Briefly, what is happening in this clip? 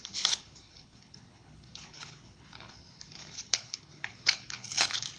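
Cardboard backing of a pencil blister pack being torn open by hand: a long run of short rips, scratches and sharp clicks with crinkling in between.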